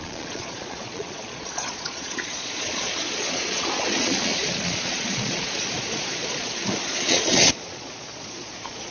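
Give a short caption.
Seawater washing and lapping around rocks at the shoreline.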